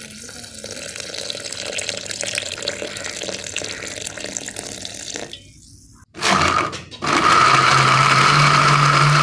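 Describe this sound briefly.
An electric blender's motor grinding bitter gourd for juice.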